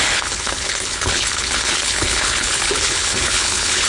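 Small chopped chicken pieces sizzling as they fry in a nonstick pan, with scattered scrapes and clicks of stirring. The sizzle dips briefly about half a second in.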